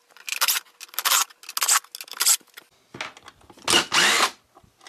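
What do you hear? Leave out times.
Craftsman 20V cordless impact driver run in short, irregular bursts, backing out the fasteners of a snow thrower's side cover, with clatter as the tool and parts are handled.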